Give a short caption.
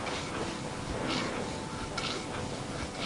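Brass gua sha scraper stroking firmly over oiled skin during a buttock massage.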